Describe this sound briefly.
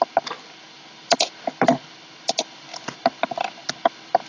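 Computer keyboard keys and mouse buttons clicking, with the notched scroll wheel ticking, as someone works a 3D modelling program.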